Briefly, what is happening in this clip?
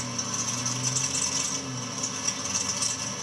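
Drag car's engine idling roughly.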